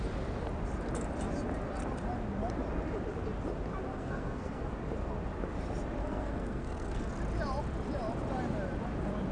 berlin: hermannplatz - the city, the country & me: 1st may riot
police cars, vans, trucks and water guns waiting on the revolution, chanting demonstrators, police helicopters, sound of police sirens and bangers, people leaving and entering the subway station
the city, the country & me: may 1, 2011